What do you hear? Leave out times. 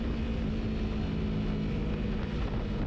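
Aprilia Tuono V4 1100's V4 engine, Gabro Stage 3 tuned, running hard on a ride.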